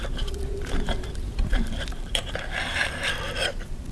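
Table knife and fork cutting a zucchini pancake on a ceramic plate: the blade scrapes against the plate, with a few light clicks of metal on china and a longer scraping stretch past the middle.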